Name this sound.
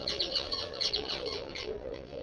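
finch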